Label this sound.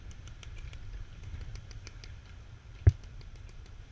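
paintball marker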